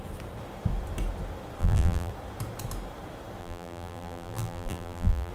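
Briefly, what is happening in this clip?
Computer keyboard keystrokes and mouse clicks in a few short, scattered clusters, with quiet room tone in between.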